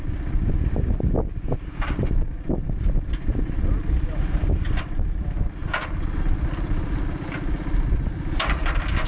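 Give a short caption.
Wind buffeting the microphone, with low voices of a group and scattered sharp knocks.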